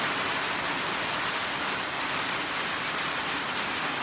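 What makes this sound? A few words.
rain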